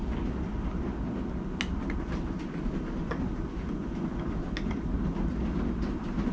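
Steady low rumbling background noise, with a few faint sharp clicks about two, three and a half and five seconds in.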